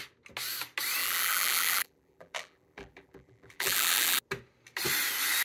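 Cordless drill backing out the screws that hold the stand on a Dell monitor's plastic back. It runs in short bursts, the longest about a second, several times with short pauses between.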